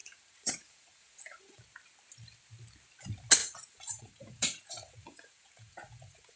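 Oil palm fruit bunches being spiked and shifted on a truck's load with long metal poles: scattered sharp knocks and thuds, the loudest about three and a half seconds in, with soft low thumps between.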